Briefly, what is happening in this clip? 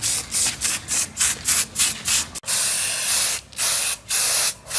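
Aerosol spray paint can hissing as it sprays metal machine parts.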